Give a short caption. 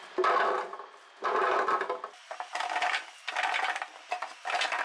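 Peeled garlic cloves clattering into a clear plastic container.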